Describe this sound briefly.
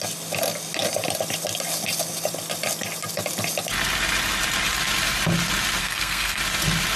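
Seafood konjac fried rice sizzling in a frying pan.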